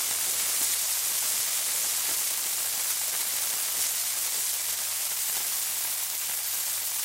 steam long
Recording of water poured on stove. Sustained steam. Recorded mono with a Neumann KM84.
stove, white-noise, sauna, noise, Steam